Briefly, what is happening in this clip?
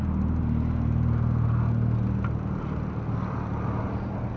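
Motorcycle engine running steadily while riding, with road and wind noise.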